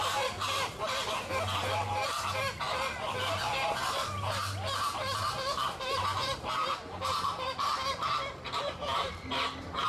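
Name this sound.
flamingo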